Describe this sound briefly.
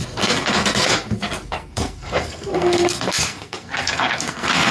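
Paper label sleeve being torn and pulled off a plastic toy capsule.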